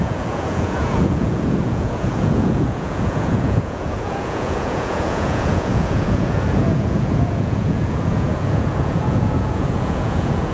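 Sea surf breaking and washing up a sandy beach, a loud continuous rush that swells and eases with each wave, with wind buffeting the microphone.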